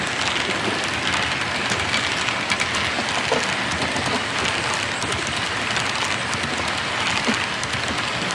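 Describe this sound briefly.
Model intermodal freight train's cars rolling past on the layout track: a steady, dense clatter of small metal wheels on rail.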